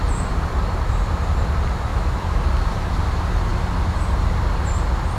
North Mississippi Regional Park - Mississippi RIver Water Treatment Plant North Minneapolis